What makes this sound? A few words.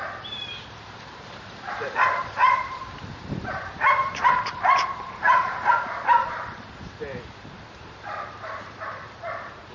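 dog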